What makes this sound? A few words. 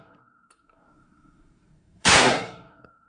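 handgun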